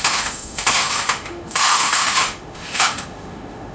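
Five-rupee coins dropped into a small hanging steel vessel, rattling and clinking in two bursts of about a second each, then a brief third clink.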